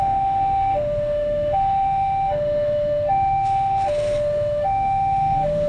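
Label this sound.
crossing alarm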